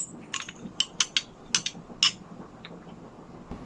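A metal spoon clinking against a drinking glass of iced drink as it is stirred: about nine light, sharp clinks over the first two and a half seconds.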